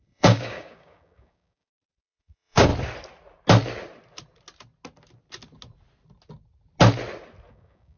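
Four rifle shots, the second and third less than a second apart, each cracking sharply and then dying away in a short echo. A few faint clicks sound between the third and fourth shots.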